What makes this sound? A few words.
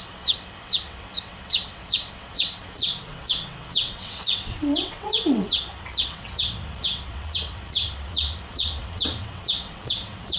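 chick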